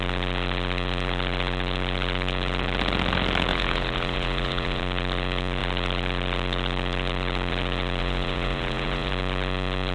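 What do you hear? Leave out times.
HobbyKing HK-500GT electric RC helicopter in flight, heard through a camera mounted on its frame. The motor, gears and rotor make a steady, even drone of several held tones.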